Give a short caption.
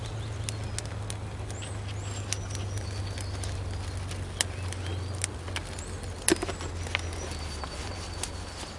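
Freshly lit kindling on top of an upside-down campfire crackling, with many sharp, irregular pops as it catches.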